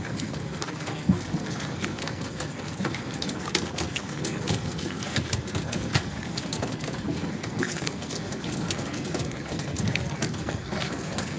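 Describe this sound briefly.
Water splashing and lapping around small outrigger fishing canoes, with frequent short knocks and splashes from paddles and poles.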